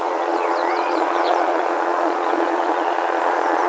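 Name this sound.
drone propeller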